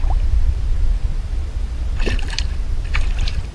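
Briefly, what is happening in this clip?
Water splashing as a released smallmouth bass goes back into the lake beside the boat and kicks away.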